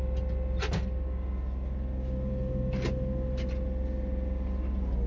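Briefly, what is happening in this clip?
John Deere 35D mini excavator's diesel engine running steadily, heard from inside the closed cab, with a steady whine over the engine hum.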